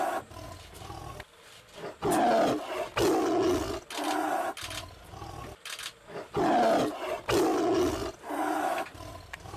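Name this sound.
lion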